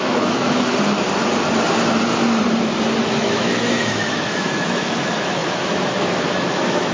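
Busy city street traffic: red double-decker buses running and passing close, their diesel engines humming under a steady din of road noise, with a faint high whine in the middle.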